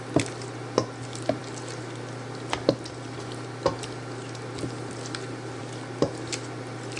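A silicone spatula stirring chunks of chicken in a thick creamy sauce in a stainless steel mixing bowl. There is wet squishing, with sharp clicks and knocks of the spatula against the bowl at irregular spacing, about one a second, over a steady low hum.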